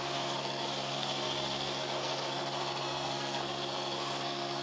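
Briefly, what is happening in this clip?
An engine running steadily at an unchanging speed, an even hum with no revving or change in pitch.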